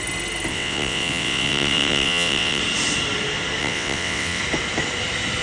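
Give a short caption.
Greater Anglia Class 720 electric multiple unit pulling away and passing close across a level crossing: a steady rumble of wheels on rail with a faint clatter, a steady high whine above it, growing slowly louder as the train gathers speed.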